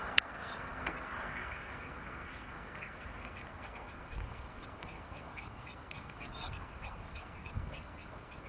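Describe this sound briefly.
A flock of greater flamingos calling with goose-like honking and chatter.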